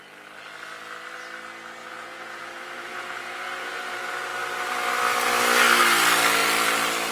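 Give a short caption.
Dafra SYM Cruisym 150 scooter's 150 cc liquid-cooled single-cylinder engine approaching, getting steadily louder.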